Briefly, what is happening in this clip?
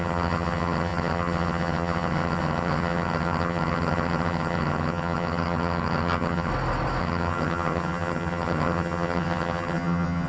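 Cummins ISB 5.9L diesel engine of a 2007 Ford F650 dump truck idling steadily.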